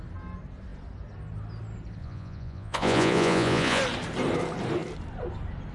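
Countertop blender switched on suddenly about two and a half seconds in, loud, with its contents spraying out over the woman working it. A short cry from her follows. Before that there is only a low, quiet hum.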